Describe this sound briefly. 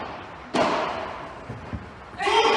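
Padel ball being struck during a rally.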